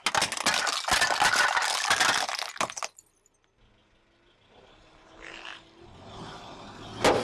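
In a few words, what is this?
crushed plastic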